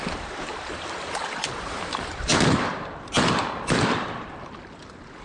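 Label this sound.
shotgun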